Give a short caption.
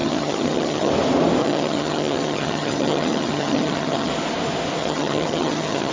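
Automatic brush satin-finishing machine running, its motor-driven abrasive brush wheels working a metal aircraft fitting with a steady whooshing drone.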